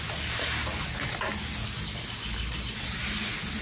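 Hand-held trigger spray bottle misting water onto the plant's leaves: a few short sprays in the first second and a half, then only a faint steady hiss.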